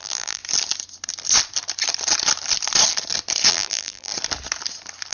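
Foil-wrapped trading-card pack torn open and crumpled by hand: a dense run of irregular crinkling and crackling, loudest in the middle.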